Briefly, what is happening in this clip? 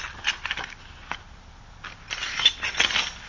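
Small steel open-end wrenches from a motorcycle's mini tool kit clinking and rattling against each other as they are handled in their vinyl pouch, with the pouch rustling.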